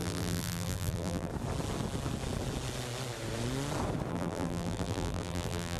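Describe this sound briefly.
Multirotor drone's electric motors and propellers buzzing with a steady whine and its harmonics. The pitch rises and falls several times as the motors change speed while it manoeuvres, with a rush of air noise underneath.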